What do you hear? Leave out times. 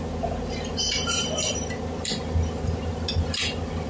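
Small metal clicks and clinks as valve-body parts are handled and pushed into a Ford Grand Marquis transmission valve body, a few of them ringing briefly. A short swish of a part sliding.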